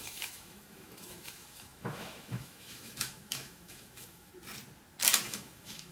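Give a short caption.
Kitchen handling sounds of fruit being tipped into a parchment-lined baking tin and spread with a silicone spatula: irregular soft clicks, scrapes and knocks of the spatula, bowl and fruit pieces.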